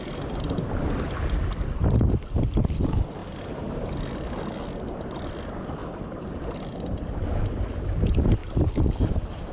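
Wind buffeting the microphone in gusts, over seawater washing against the rocks of a stone jetty.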